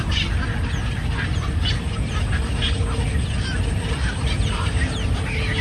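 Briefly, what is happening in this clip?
A nesting colony of cormorants and other waterbirds calling: many short overlapping calls, with a low steady rumble underneath.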